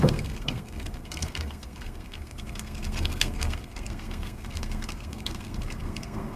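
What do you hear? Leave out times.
Continuous quiet typing on a mechanical keyboard with Haimu Heartbeat silent linear switches in a top-mounted polycarbonate plate with no foam, under PBT keycaps.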